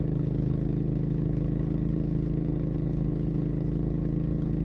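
Suzuki V-Strom motorcycle's V-twin engine running at a steady cruising speed, its pitch held even with no revving.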